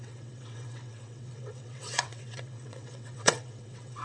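Two sharp plastic clicks, the second louder, from a stamp ink pad case being handled, closed and set down, over a steady low electrical hum.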